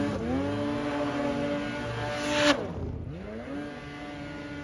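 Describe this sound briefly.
Snowmobile engines revving up and easing off again and again as the sleds are ridden through deep powder snow.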